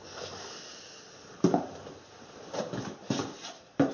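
Handling noise from gloved hands working at the lathe: about five sharp knocks and clinks spread over a few seconds.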